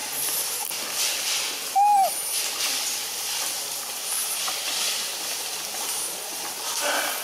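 A single short hooting animal call about one and a half seconds in, rising then falling in pitch, over a few faint, high, short chirps.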